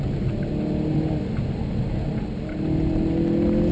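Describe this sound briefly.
Ford Focus RS's turbocharged 2.3-litre four-cylinder engine pulling hard and backing off again and again through an autocross cone course, its pitch rising under acceleration and dropping back several times, heard from inside the cabin.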